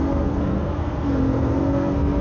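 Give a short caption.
Ford Raptor's twin-turbo 3.5 L EcoBoost V6 at full throttle on a quarter-mile run. The automatic upshifts several times, the engine note stepping down at each shift and climbing slowly between shifts.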